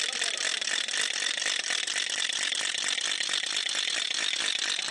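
Wooden ratchet rattle being swung by hand: a fast, steady, dry clatter of rapid clicks.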